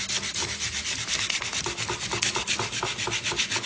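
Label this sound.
chisel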